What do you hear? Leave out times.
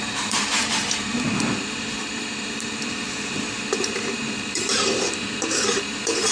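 Metal spatula scraping and clinking against an aluminium kadai as cumin seeds and a dried red chilli are stirred in hot oil.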